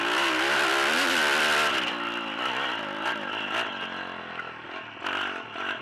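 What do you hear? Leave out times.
Pit bike engine revving up and down as it is ridden hard over a dirt track.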